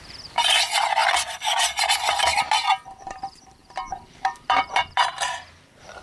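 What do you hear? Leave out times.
A metal spoon scraping and clinking in small camping cook pans as food is scooped and moved from pan to pan.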